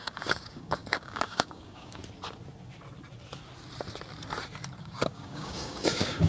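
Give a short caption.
Light handling noises: a paper sheet rustling.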